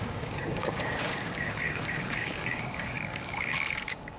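A hooked crucian carp splashing at the pond surface as it is played in, with a few sharp splashes near the end.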